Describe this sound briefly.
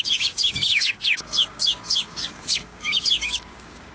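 Eurasian tree sparrows chirping in quick, high runs, coming in several loud flurries with short gaps between them.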